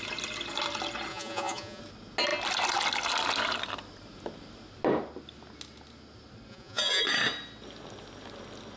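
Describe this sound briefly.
Liquid being poured into a vessel in a kitchen, in three spells, with a few sharp clinks of cookware in between.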